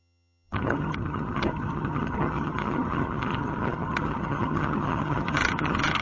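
Wind buffeting the microphone of a handlebar-mounted action camera on a moving mountain bike, a loud, steady rumble that starts abruptly about half a second in, with scattered sharp knocks and rattles from the bike and handlebar mount over the road, coming thicker near the end.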